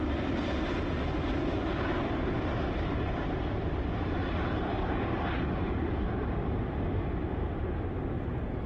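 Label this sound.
jet airliner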